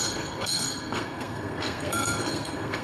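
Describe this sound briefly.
Close-up eating sounds: a spoon and metal chopsticks clicking and clinking against steel trays and a mug, with chewing and sipping between the clinks.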